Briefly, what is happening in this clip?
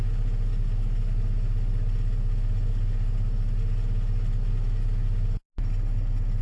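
Steady low drone of a tractor engine heard from inside its cab, running alongside a Claas Tucano combine harvester that is unloading grain.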